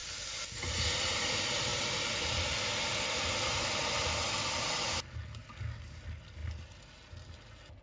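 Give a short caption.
Diced red onion and carrot sizzling as they fry in a stainless steel pot, stirred with wooden chopsticks.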